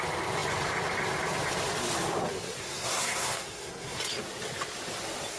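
Safari vehicle's engine running, which cuts out about two and a half seconds in. A brief rush of noise and a small click follow.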